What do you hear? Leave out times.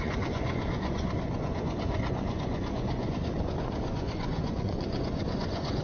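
Moving passenger train heard from inside a coach.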